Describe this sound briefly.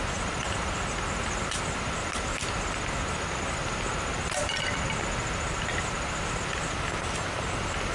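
Sticks of wood being chopped or broken by hand.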